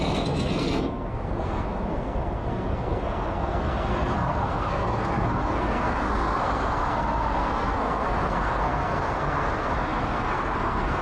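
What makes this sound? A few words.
truck engine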